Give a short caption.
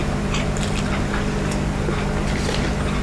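Close-up chewing of a bite of uncooked canned luncheon meat: soft, wet mouth clicks now and then over a steady low hum.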